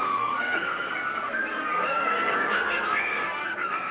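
A flock of geese honking, many calls overlapping without a break.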